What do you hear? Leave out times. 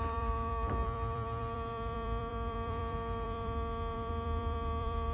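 An electric fresh-water pump running with a steady hum. It is not yet drawing water, so no water reaches the tap: the new system is still full of air, or the pickup is not in the water.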